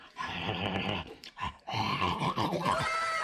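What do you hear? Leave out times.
A man growling and snarling like an animal as he bites into food, in three rough bursts.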